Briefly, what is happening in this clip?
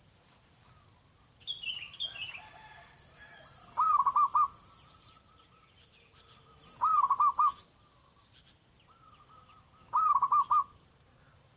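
Zebra dove cooing.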